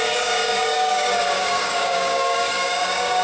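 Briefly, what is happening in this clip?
Racing quadcopter's four Emax MT2204 2300KV brushless motors spinning Gemfan 5x3 three-blade props in flight: a continuous layered whine whose pitch rises and falls with the throttle.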